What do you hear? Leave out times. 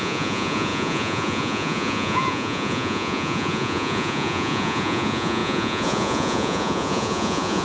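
Combine harvester engine and threshing machinery running steadily while the unloading auger pours threshed paddy onto a tarpaulin, the falling grain adding a continuous rushing hiss.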